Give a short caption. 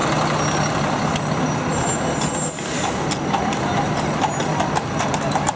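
City street traffic fading in, with a vehicle engine's steady low hum.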